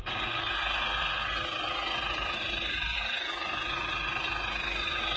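A knock, then a loud, steady mechanical noise like a running machine or air tool that holds even for about five seconds and cuts off abruptly near the end.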